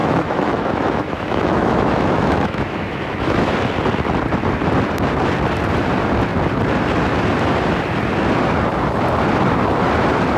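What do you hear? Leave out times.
Wind buffeting the microphone of a camera carried in a moving car: a loud, steady rush.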